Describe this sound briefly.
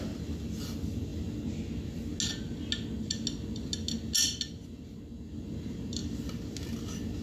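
Metal clicks and clinks from a pressure cooker lid and its safety-valve parts being handled.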